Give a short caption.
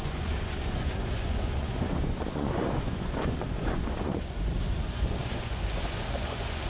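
Wind buffeting the microphone over the steady low rumble of a 4x4's engine and tyres crawling along a rocky, gravelly riverbed track.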